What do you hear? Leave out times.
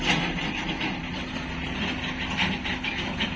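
JCB 3DX backhoe loader's diesel engine running under load as it digs earth.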